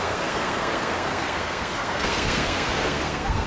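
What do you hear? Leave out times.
Waves washing up on a sandy beach.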